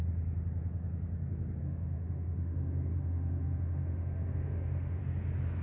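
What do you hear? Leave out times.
Steady low rumble of a motor vehicle, slowly fading.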